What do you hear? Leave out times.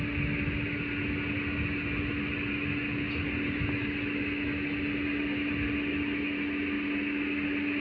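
Cabin noise inside an LVS-86 tram car.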